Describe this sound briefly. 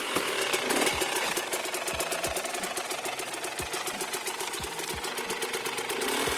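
GasGas dirt bike engine idling.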